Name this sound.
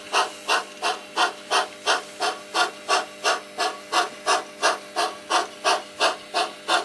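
model locomotive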